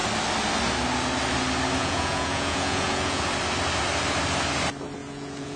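Sports boat's engine running at speed under loud rushing wind and churning wake; the engine tone rises slightly about a second in. About five seconds in the noise drops abruptly to a quieter, steady engine drone.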